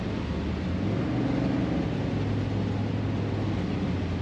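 Steady engine drone with a constant low hum, typical of a dirt-track pit area.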